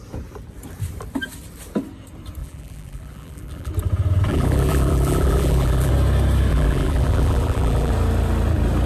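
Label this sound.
vehicle engine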